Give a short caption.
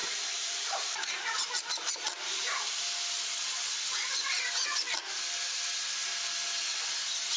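Pneumatic brad nailer firing into pine boards: sharp snaps, mostly one at a time, with a few quick runs of several shots. A steady hiss sits under it.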